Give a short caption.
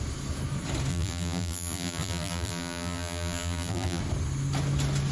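Autocar ACX refuse truck with an Amrep HX-450 automated side-loader arm at work: the engine and hydraulics run with a steady drone while the arm grabs, lifts and dumps a recycling cart. Several clanks and knocks from the cart and arm stand out.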